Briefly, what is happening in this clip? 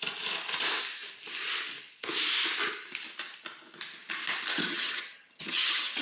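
Packing tape being picked at, scratched and peeled off a cardboard shipping box, in irregular scraping and ripping strokes.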